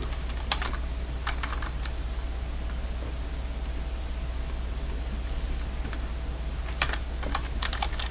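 Typing on a computer keyboard in short runs of keystrokes: a few about a second in, and a longer run near the end, over a steady low hum.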